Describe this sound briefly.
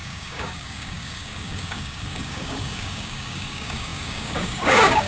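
Narrow-gauge steam locomotive, Ffestiniog Railway No. 4 'Palmerston', approaching.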